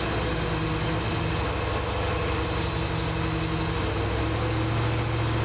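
1995 GMC Suburban's 5.7-litre TBI V8 running steadily with the passenger-side valve cover off and the rocker arms exposed. A little valvetrain clacking is still heard after the last rocker arm was adjusted.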